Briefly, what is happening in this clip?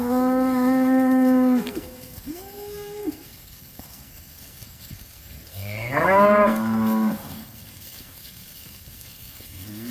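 Cattle mooing, about six calls from several animals in the herd.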